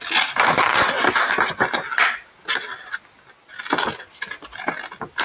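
Sheets of paper crinkling and rustling as they are turned in the hands and cut with scissors, in irregular bursts, the longest about half a second in.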